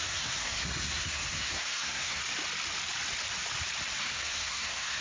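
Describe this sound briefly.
A small garden-pond waterfall splashing steadily over rocks into the pond, with a few stretches of low rumble now and then.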